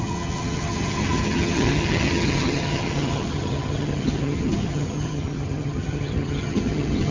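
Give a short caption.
PESA Elf 2 (EN63H) electric multiple unit approaching and running past along the platform, growing louder, with a low rumble of wheels on rail.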